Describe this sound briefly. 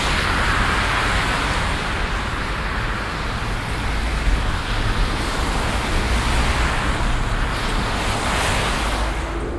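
City street traffic: passing cars whose tyre noise swells and fades several times, over a steady low wind rumble on the microphone from riding a bicycle.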